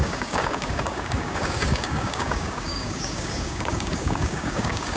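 Yamaha YPJ-TC electric-assist bike jolting over a rough, rooty trail: irregular sharp knocks and rattles of the frame and drivetrain over a low rumble of tyres and wind.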